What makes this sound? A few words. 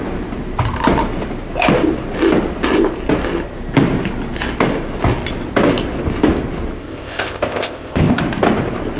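cornstarch crunching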